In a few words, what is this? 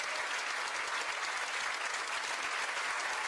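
applause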